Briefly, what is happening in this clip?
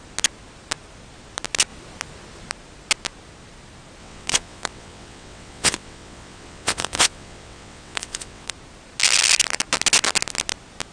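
Scattered sharp clicks and crackles at irregular intervals.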